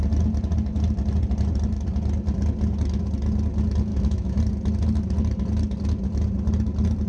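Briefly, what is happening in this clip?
A gas drag-race car's engine running loud and steady in the next lane.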